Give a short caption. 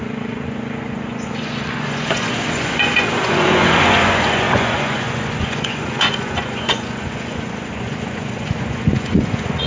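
Banana fritters deep-frying in a large pot of hot oil.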